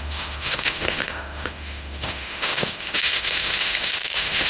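Bubble wrap being crinkled and pulled open by hand, in scattered small crackles that grow busier about halfway through.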